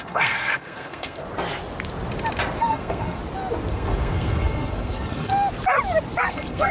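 A dog whimpering, with two louder whines about five and a half seconds in, over a low rumble and faint high chirping.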